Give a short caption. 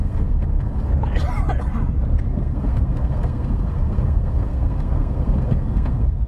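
Car driving along a wet dirt road, heard from inside the cabin: a steady low rumble of tyres and engine, with scattered small ticks.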